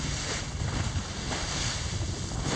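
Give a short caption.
Wind buffeting the microphone, giving a steady heavy rumble, over the rush of open-sea waves against the hull of a boat under way.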